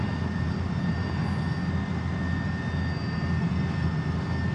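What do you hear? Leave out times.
Steady low hum with hiss and a thin, steady high-pitched tone, unbroken throughout.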